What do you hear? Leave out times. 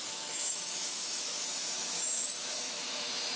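Steady industrial machinery noise in a large machine shop.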